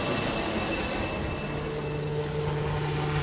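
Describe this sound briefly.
Aircraft noise: a helicopter's rotor and turbine with steady low engine tones.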